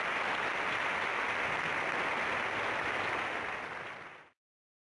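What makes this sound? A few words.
applause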